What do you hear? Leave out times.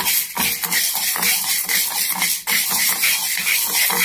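Raw rice grains stirred and scraped in a dry pan as they are dry-roasted for thính (toasted rice powder).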